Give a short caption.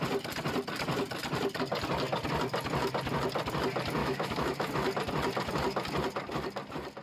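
Old oil-blackened stationary engine running fast, a rapid, even mechanical clatter from its valve gear and moving parts.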